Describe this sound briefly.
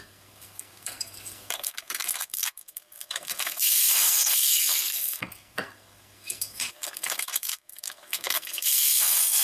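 Angle grinder with a cut-off disc cutting through steel nails clamped in a bench vise.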